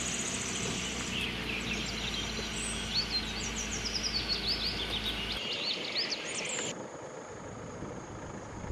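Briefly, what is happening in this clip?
A chorus of wild birds singing and calling.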